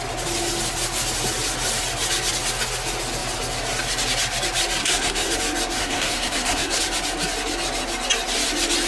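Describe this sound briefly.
A hand rubbing over the finished surface of a monkeypod (acacia) bowl mounted on the lathe, a soft steady rubbing with small ticks.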